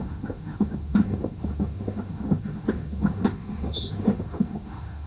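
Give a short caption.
A screwdriver turning a screw into the steel floor pan of a 1967 Mustang from underneath: metal rubbing and rasping.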